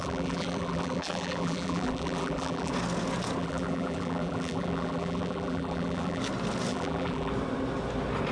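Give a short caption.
A steady low machine hum, with a few scattered light clicks and knocks from kitchen handwork.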